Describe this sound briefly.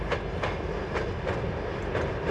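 A passenger train hauled by two 2M62 diesel locomotives passing.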